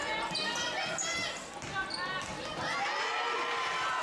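Basketball being dribbled on a hardwood indoor court, with short high squeaks, over the voices of a crowd in the stands; the crowd gets louder about three seconds in.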